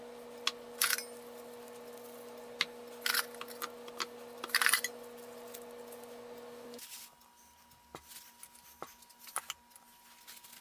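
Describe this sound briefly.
Steel pipe-threader die pins and their spring clips being handled and set down on a towel-covered bench.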